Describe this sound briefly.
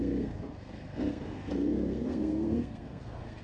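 Dirt bike engine riding a trail.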